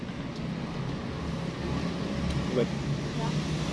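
Steady low rumble of road traffic, growing a little louder about halfway through as a vehicle passes.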